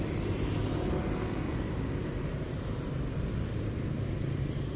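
Steady noise of riding on a motorcycle: the engine running at an even pace under road and wind noise.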